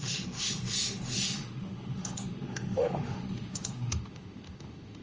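Typing on a computer keyboard and clicking, faint: a quick run of soft keystrokes, then scattered sharper clicks. The sound cuts off suddenly near the end.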